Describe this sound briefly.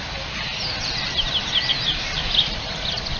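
Birds calling: quick high chirps and short whistled notes that sweep down in pitch.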